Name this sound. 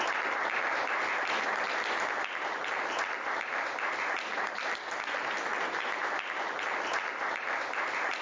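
applause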